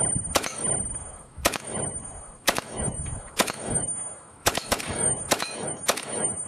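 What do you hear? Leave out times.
M+M M10-762 AK-pattern rifle (FA Cugir, 7.62x39) firing single semi-automatic shots.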